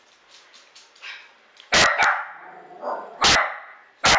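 Dog barking sharply four times, the first two in quick succession, at a wind-up toy it finds strange and scary. Faint clicks come before the first bark.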